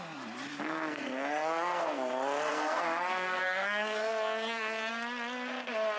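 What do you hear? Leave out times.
Renault Clio kit-car rally car's engine revving hard.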